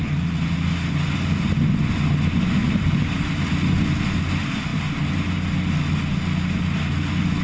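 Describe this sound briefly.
Toyota Tacoma's engine running hard as the truck drives fast over a sandy dirt track, with a steady rush of wind and tyre noise. The engine note shifts up and down a few times with throttle and gear changes.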